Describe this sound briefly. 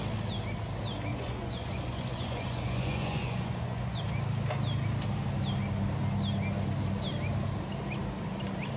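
Outdoor ambience: a steady low rumble with small birds chirping over it again and again, and a couple of faint clicks.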